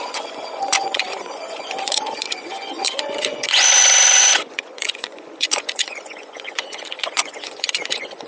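Brother sewing machine stitching in one short run of under a second, about three and a half seconds in. Around it, light clicks and rustles as the fabric is handled and repositioned under the presser foot.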